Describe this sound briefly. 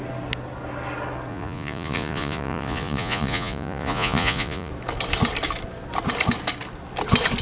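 Recoil starter of a two-stroke leaf blower pulled over and over with the spark plug removed, so the engine spins freely without compression.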